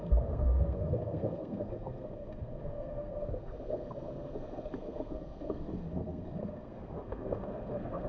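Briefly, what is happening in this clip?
Underwater ambience.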